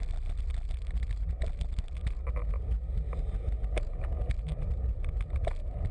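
Steady low rumble of wind and road vibration on the microphone of a camera mounted on a moving road bike, with occasional sharp clicks and rattles from the bike.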